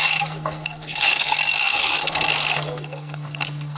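Rapid mechanical rattling in two bursts, a short one at the start and a longer one of nearly two seconds about a second in, over a steady low hum.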